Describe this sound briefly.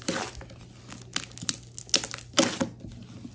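Hands squishing and kneading thick, bubbly slime, making a run of sharp, irregular crackles and pops as trapped air bursts.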